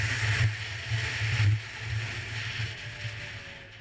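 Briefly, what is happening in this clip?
2002 Yamaha SX Viper snowmobile's two-stroke triple engine under way.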